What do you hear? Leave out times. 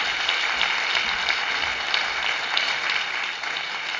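Sustained applause from a room full of people, a dense crowd of clapping hands.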